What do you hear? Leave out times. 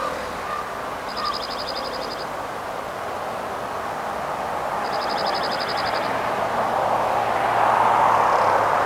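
Male dark-eyed junco singing.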